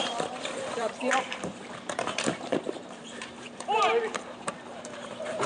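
Hockey sticks and ball clacking in a ball-hockey game on a plastic sport-court surface: a run of short, sharp knocks. A player's shout comes about three and a half seconds in.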